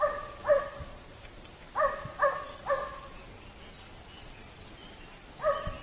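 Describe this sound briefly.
A hunting hound baying faintly while it trails a hare: a run of short, bell-like barks, often two or three close together.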